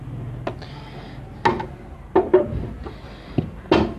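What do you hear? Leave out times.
Award shields being handled.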